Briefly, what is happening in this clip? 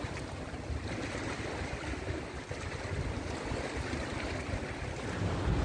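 Steady wind noise on the microphone over small waves washing in shallow seawater.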